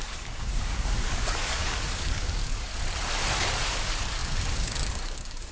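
Sea surf washing against the shore, with heavy wind rumble on the microphone. The wash of water swells louder about halfway through.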